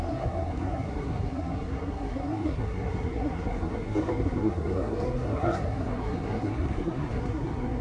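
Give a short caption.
Sotetsu New 7000 series electric train running, with a steady whine from its early Hitachi GTO-VVVF traction equipment and wheels clattering over the rail joints.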